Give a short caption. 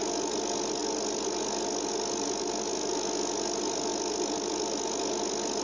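Two button clicks on the control panel of an Itec CBT-6R ozone generator.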